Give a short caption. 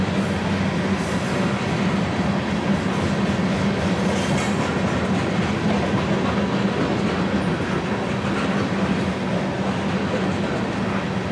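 Freight train of covered hopper cars rolling past: a steady rumble and clatter of steel wheels on the rails.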